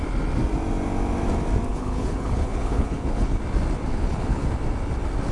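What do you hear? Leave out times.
A Honda CRF Rally dual-sport motorcycle's single-cylinder engine running steadily while riding, mixed with a heavy rumble of wind over the helmet microphone.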